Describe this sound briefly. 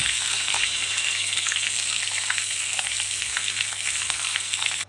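Sliced onions sizzling and crackling as they are tipped into hot mustard oil with whole spices in a kadhai, a steady hiss with many small pops.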